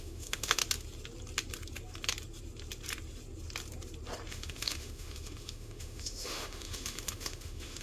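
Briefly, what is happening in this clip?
Dyed baking soda blocks crushed and crumbled by hand: irregular crisp crunches and crackles as chunks break, with softer gritty crumbling of powder rubbed between the fingers in between.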